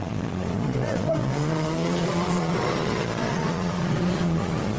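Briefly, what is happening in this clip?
Several race cars' engines revving on a dirt track, their pitch sweeping down and up again as they lift off, accelerate through the gears and pass by.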